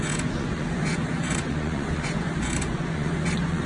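A steady low background hum with a few faint short clicks.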